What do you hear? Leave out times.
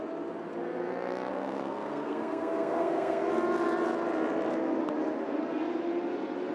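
Several superbike racing engines at high revs, overlapping, their pitch rising and falling as the bikes accelerate, shift and go past.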